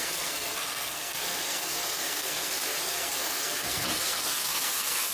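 Frying pan sizzling steadily as spaghetti finishes cooking in it, with a light knock about three and a half seconds in.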